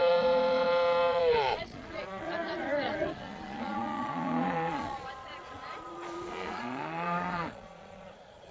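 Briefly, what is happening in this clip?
Calves bawling over and over, with several calls overlapping at different pitches.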